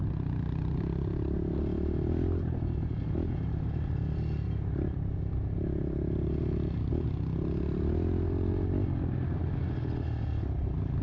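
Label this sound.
dirt bike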